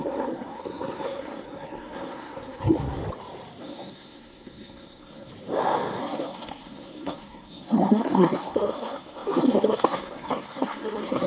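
A herd of Cape buffalo wading and wallowing in a river, with water sloshing and splashing irregularly around them. The splashing is loudest in bursts around the middle and in the second half.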